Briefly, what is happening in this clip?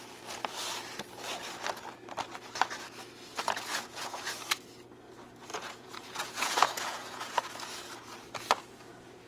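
Crumpled brown kraft packing paper crinkling and rustling as hands dig through it in a shipping box, in irregular bursts with short pauses, over a faint steady hum.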